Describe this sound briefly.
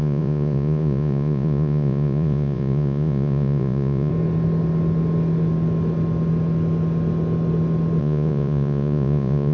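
Boeing 777-200ER's jet engines heard from inside the cabin during the climb after takeoff: a loud, steady drone with a constant low hum running through it.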